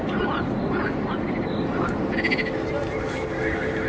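Frogs calling in a chorus over a steady background, with short pulsed croaks and a louder pulsed call about two and a half seconds in.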